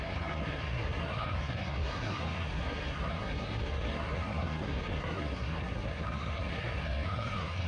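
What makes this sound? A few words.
reversing alarm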